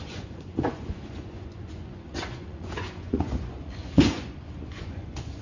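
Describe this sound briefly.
Clothes being pulled out of a cardboard box and handled: irregular rustles and knocks.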